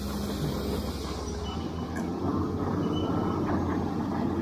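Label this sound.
rumble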